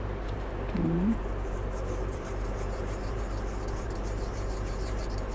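A stir stick scraping quickly against the inside of a cup as pigment is mixed into resin: a fast run of high, scratchy ticks starting about one and a half seconds in. A brief low wavering tone sounds about a second in, over a steady low hum.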